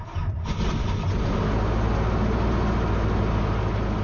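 COZY MkIV aircraft piston engine running steadily and loud, heard from inside the cockpit. It comes in suddenly at the start and fills out within the first second.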